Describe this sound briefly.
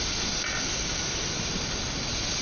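Vegetables sizzling in a frying pan while being stir-fried with a wooden spatula, with scattered scrapes and clacks of the spatula against the pan.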